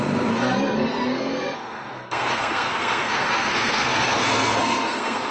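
Car engine pulling away and accelerating, its pitch climbing and dropping as it goes up through the gears. About two seconds in, the sound cuts abruptly to a steady rushing noise.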